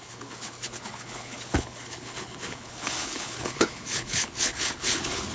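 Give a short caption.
Leather laces rubbing and rustling as they are pulled through the lace holes of a leather baseball glove's fingertips during relacing, in many short strokes.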